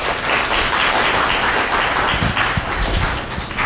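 An audience applauding: a dense patter of many hands clapping that builds about half a second in and fades out near the end.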